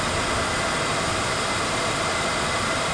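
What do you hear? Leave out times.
Turbine engine of a Shockwave RC model jet, heard from a camera on board in flight: a steady high whine over a loud rushing noise.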